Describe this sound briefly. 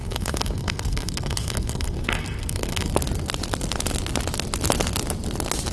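Wood fire crackling in a fireplace: irregular sharp pops and snaps over a faint low rumble.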